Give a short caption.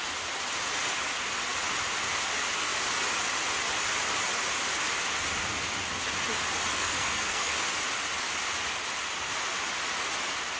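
Heavy tropical downpour falling steadily on a corrugated sheet-metal roof overhead and on the surrounding trees, a loud, even rush of rain.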